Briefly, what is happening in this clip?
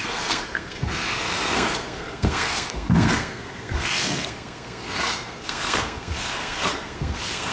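Rubber grout float scraping grout across floor tiles in repeated rubbing strokes, with an occasional dull knock.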